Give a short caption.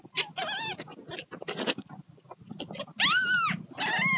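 Week-old kittens mewing in high, thin cries as their mother lies on top of them.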